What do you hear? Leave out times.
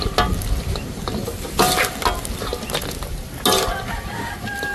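Food sizzling in a frying pan while it is stirred, with a utensil repeatedly scraping and knocking against the pan.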